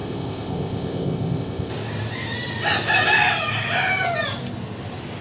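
A rooster crowing once, a single drawn-out call of about two seconds starting about halfway through, over a steady low rumble.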